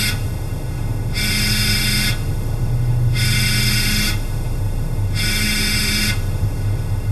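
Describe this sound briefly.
Smartphone vibrating against a table for an incoming call.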